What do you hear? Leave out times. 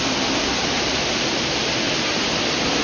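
Steady rush of falling water from an indoor fountain, with no breaks.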